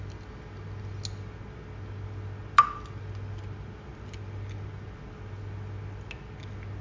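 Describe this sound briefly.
Eggs being cracked and separated by hand.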